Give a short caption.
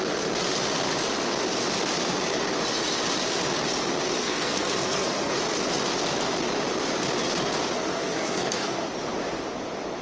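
New York City subway train running through an underground station: a loud, steady rumble and rattle of steel wheels on the rails.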